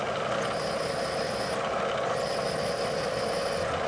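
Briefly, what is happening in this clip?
Bridgeport milling machine drilling a metal axle bearing hub with a long twist drill.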